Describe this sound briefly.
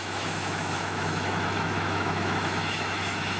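Truck-mounted borewell drilling rig running steadily: a loud, even engine drone with a broad hiss over it, with no breaks or changes.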